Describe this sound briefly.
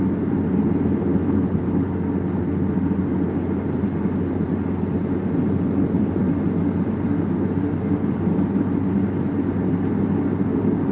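Steady road and engine noise of a car driving at highway speed, heard from inside the cabin: an even low rumble with no change in pitch.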